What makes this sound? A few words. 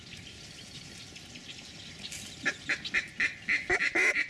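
duck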